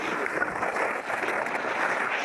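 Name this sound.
skis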